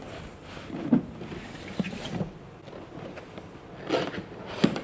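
Cardboard boxes being handled and set down on a glass tabletop: a few scattered soft knocks, scrapes and rustles, the strongest two near the end.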